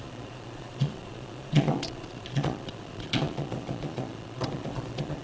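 Scattered light knocks and clicks, about eight of them, over a steady low hum.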